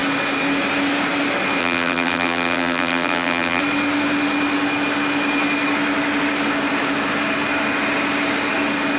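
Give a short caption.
Airbus A340-600 jet engines roaring steadily as the airliner climbs away after takeoff.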